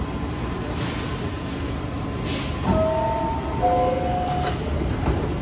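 Subway train standing at the platform with a steady low rumble, a brief hiss about two and a half seconds in, then the two-note descending door chime sounding about three seconds in. The doors slide shut with a knock about two seconds later.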